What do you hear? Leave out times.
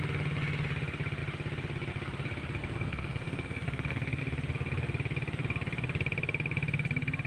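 Traffic in a jam: steady low engine rumble from idling trucks, cars and motorcycles.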